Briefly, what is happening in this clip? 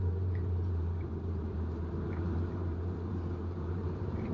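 2019 VW Golf R's Stage 2-tuned turbocharged 2.0-litre four-cylinder engine running on a race track.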